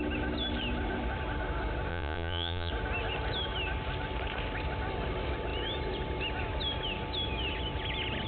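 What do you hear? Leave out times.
Several wild birds calling, with many short, repeated chirps and whistles over a steady low background rumble.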